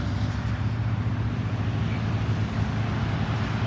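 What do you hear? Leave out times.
Road traffic from a nearby street.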